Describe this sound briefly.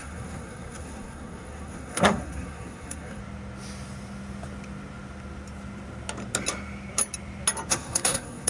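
Scattered metallic clicks and knocks from a cemetery worker handling the fittings of a casket lowering device and burial vault by hand.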